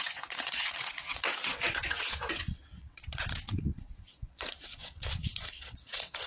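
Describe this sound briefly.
A LEGO minifigure blind bag being torn open and its packaging crinkled by hand, in several separate bursts of rustling with short pauses between.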